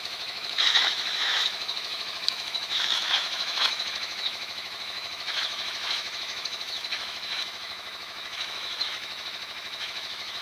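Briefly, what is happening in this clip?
A small engine runs steadily with a fast, even pulse and a high whine on top.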